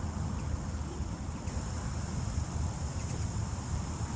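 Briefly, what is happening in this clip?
A steady, high-pitched chorus of insects trilling, with a low rumble underneath.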